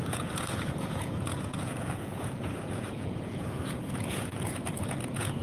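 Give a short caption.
Steady low outdoor rumble, like wind on the microphone or distant traffic.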